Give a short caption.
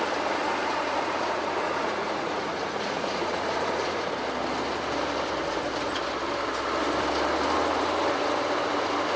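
Diesel engines of a Shantui SD16L crawler bulldozer and nearby excavators running steadily while working.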